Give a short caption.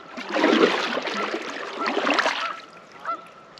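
Kayak paddle strokes swishing and splashing in the water, several times.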